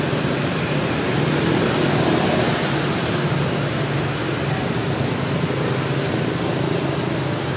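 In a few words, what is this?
background noise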